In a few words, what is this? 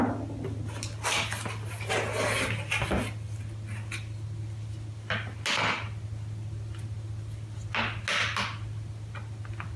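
medals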